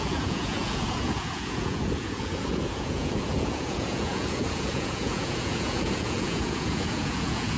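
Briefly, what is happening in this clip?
Rough sea surf breaking and washing over shoreline rocks, a steady rushing wash, with wind buffeting the microphone.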